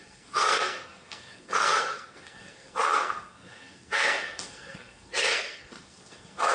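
A man breathing out hard through the mouth, one sharp exhale with each swing of a Bulgarian bag during a hard set: six short hissing breaths, evenly spaced about a second apart, each cut short and fading quickly.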